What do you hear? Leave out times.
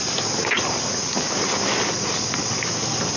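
Steady high-pitched insect drone throughout.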